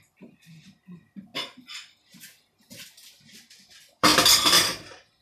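Dishes and cutlery clattering as they are handled: a sharp knock at the start, soft scattered knocks, then a louder clatter lasting under a second about four seconds in.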